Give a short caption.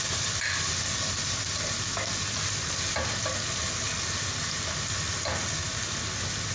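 Sliced onion, ginger, garlic and tomato wedges frying in oil in a pot: a steady sizzle, with the spoon clicking and scraping against the pot now and then as they are stirred.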